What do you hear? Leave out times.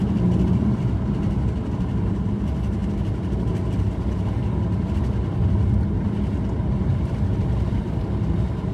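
Steady low rumble of a moving vehicle heard from inside the cabin: tyres on a gravel road together with engine noise.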